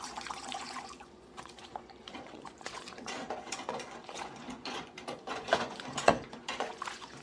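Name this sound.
kitchen sink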